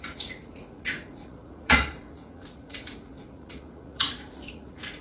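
Eggs knocked against the rim of a mixing bowl and broken open by hand: scattered light clicks and taps, with a sharp knock about two seconds in and another just after four.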